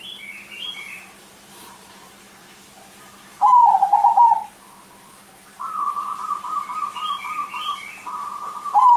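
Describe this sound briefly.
Caged crossbred perkutut (zebra dove) singing.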